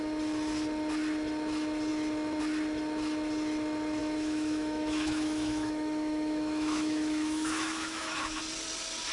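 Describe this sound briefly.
Shop vacuum running steadily with a motor whine, used at the door to pick up sanding and scraping dust.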